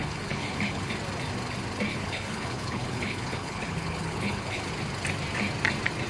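A steady low engine hum, like a vehicle idling or traffic running, with scattered light clicks and smacks of someone eating with her hands.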